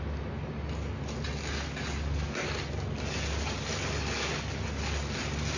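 A pet macaque chewing pumpkin, with moist crackling and crunching and scattered sharp clicks that thicken from about a second in. A steady low hum runs underneath.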